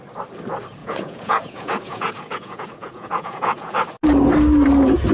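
Pheasants giving a quick series of short calls, then after an abrupt cut about three and a half seconds in, a rhinoceros calling: one held steady-pitched call, then a louder call near the end.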